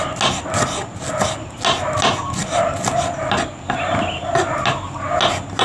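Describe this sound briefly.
Knife chopping vegetables on a cutting board.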